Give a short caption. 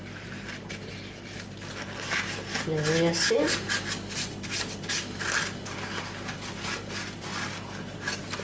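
Scattered clinks and knocks of a clear plastic tank and other items being handled in a stainless-steel sink.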